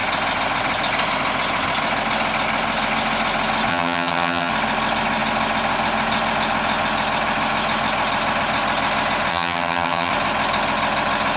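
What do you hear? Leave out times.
A Detroit Diesel Series 60 11.1-litre inline-six diesel idles steadily.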